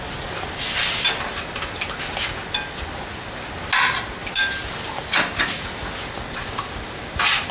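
A plastic slotted spatula stirring sauce and onions in a skillet: soft scrapes and a few light taps against the pan, with one sharp knock about four seconds in.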